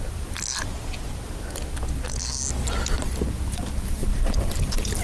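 Handling noise: scattered clicks and knocks, and two brief rustles, over a steady low rumble, getting louder near the end.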